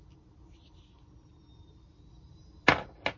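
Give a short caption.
Hard plastic toys being handled: a hollow Mr. Potato Head body and small plastic toy pieces clicking and rattling against each other in short bursts, with one sharp click later on.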